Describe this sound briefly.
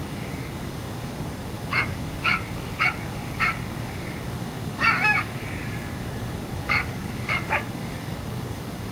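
Coyotes calling.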